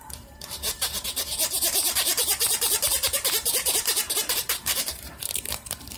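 A hairbrush raked quickly through long hair close to the microphone, a fast run of scratchy bristle strokes, with one sharper, louder stroke near the end.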